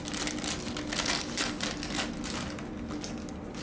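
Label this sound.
plastic bag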